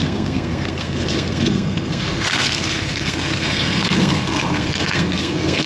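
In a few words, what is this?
corn husk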